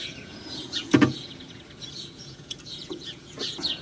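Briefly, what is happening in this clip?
Sunkko 737G pulse spot welder firing a two-pulse weld of a nickel strip onto a battery cell's terminal.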